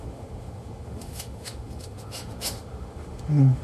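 Scissors snipping through a lock of hair: a run of quiet, crisp snips through the middle, then a short hum from a person's voice near the end.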